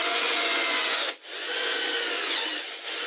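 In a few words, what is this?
drill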